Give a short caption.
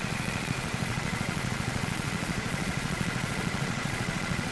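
Racing kart's small single-cylinder engine running steadily on track, a fast, even pulsing with a faint whine above it.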